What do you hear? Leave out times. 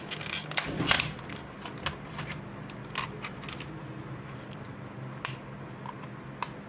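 Irregular sharp plastic clicks and snaps as a Lenovo ThinkPad T580's keyboard is prised up out of the palmrest and lifted free.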